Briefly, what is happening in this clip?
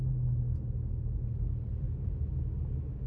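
Inside a moving car's cabin, a steady low hum from the engine mixes with the rumble of snow tires on a wet, snow-dusted road.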